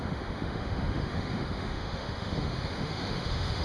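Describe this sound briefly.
Ocean surf breaking and washing through shallow water in a continuous rushing roar, rising and falling with each wave. Wind gusts on the microphone add a low rumble.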